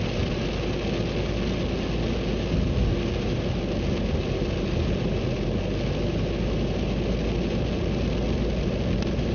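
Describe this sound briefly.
Heavy rain pelting a car's roof and windshield, heard inside the moving car over the low rumble of its engine and tyres on the wet road: a steady, dense hiss of drops with no letup.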